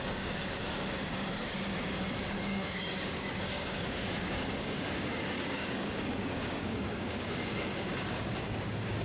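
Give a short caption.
Double-stack intermodal train's loaded well cars rolling past: a steady rumble and clatter of steel wheels on the rail joints, with a faint high squeal from the wheels.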